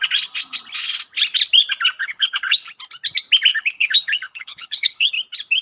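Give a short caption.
Bulbuls singing at a decoy cage.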